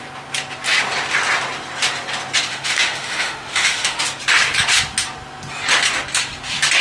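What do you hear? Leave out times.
Thin metallic strips cut from milk packaging crinkle and rattle as they are handled and shaken, a dense run of sharp clicks and rustles.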